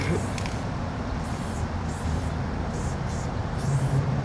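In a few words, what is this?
spray paint can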